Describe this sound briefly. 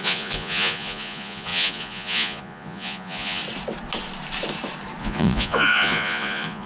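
Hand tools and metal parts clicking, knocking and scraping during repair work on a truck's front end.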